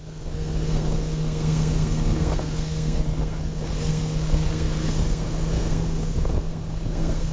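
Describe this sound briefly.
Motorboat engine running steadily at cruising speed, a loud even drone, with wind on the microphone and water rushing past the hull.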